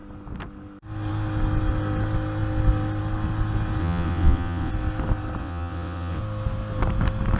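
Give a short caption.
Motorboat engine running steadily at cruising speed, a constant low hum.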